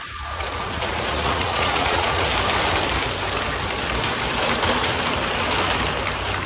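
Lego train running past on plastic Lego track: a steady rolling noise from its motor and wheels, with faint clicks, growing louder as the cars pass close and cutting off abruptly near the end.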